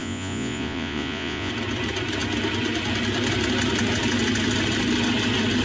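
Metal lathe running, its motor humming steadily as the spinning chuck drives a metal tube for a turning cut on its outside diameter; the cutting noise grows gradually louder.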